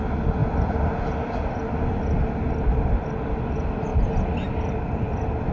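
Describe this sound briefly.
Twin WDM3A Alco diesel locomotives working hard up a gradient, their deep engine rumble heard from a distance as the train pulls away, slowly fading.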